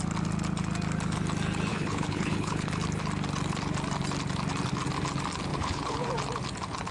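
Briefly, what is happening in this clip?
Hooves of gaited horses clip-clopping on an asphalt road, a steady run of hoofbeats, with people talking in the background.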